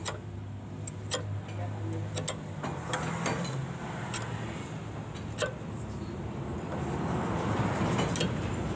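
Sharp metal clicks, scattered about one a second, from a tool levering the toothed adjuster wheel through the adjusting slot of a truck's rear drum brake. A rushing noise builds over the last couple of seconds.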